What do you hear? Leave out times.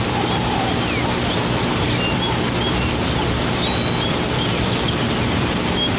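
Wild birds chirping and whistling, with many short high calls scattered throughout and a few lower calls now and then, over a faint steady hum.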